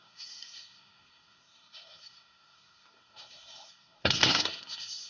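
A single sudden loud bang from a burning bus about two-thirds of the way in, dying away over about a second. Faint voices of onlookers are heard between the bangs.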